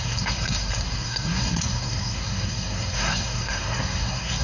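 Steady high-pitched insect chorus, with a few sharp clicks or taps in the first two seconds.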